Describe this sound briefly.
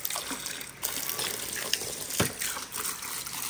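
Water from a hose splashing and trickling over a bamboo spout and down a wet wooden marble run, with scattered sharp clicks of glass marbles knocking together.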